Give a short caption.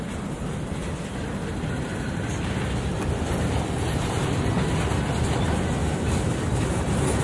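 Freight cars rolling past close by, their wheels clattering over the rail joints.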